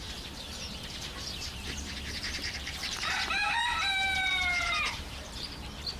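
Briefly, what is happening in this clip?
Hens clucking.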